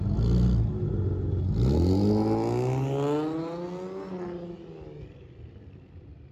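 Chevrolet Camaro's engine running low, then revving hard about one and a half seconds in. Its pitch rises steadily as the car accelerates away, and the sound then fades into the distance.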